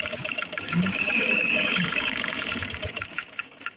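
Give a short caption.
Sewing machine running in three bursts of stitching, a fast even rattle.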